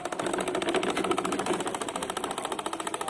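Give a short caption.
Small engine of a miniature corn-sheller model running with a fast, even rhythm of pulses as the model drives along.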